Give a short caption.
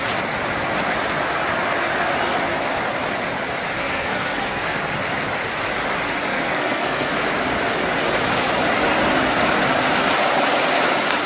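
Vehicle cabin noise on a rough dirt track: a steady engine drone and low rumble.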